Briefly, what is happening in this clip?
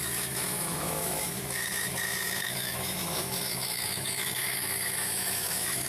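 Record Power scroll saw running steadily, its fine blade reciprocating and cutting through a small piece of wood.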